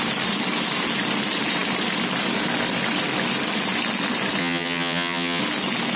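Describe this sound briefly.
Tilapia paksiw boiling hard in a pan of vinegar broth: a steady bubbling hiss with an even hum beneath it.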